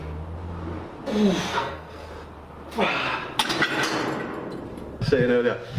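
Forceful, breathy exhalations from a man straining through cable lateral raise reps, one a groan falling in pitch. A few sharp metallic clicks and clanks from the cable machine's weight stack follow at about three and a half to four and a half seconds in. Talking starts near the end.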